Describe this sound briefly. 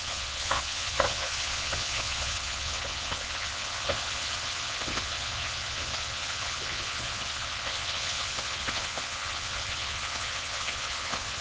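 Pieces of meat frying in butter in a pan: a steady hiss of sizzling fat, with a few light clicks of metal tongs against the pan early on as the pieces are turned.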